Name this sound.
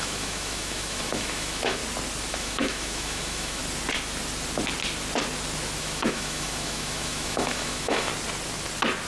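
walking stick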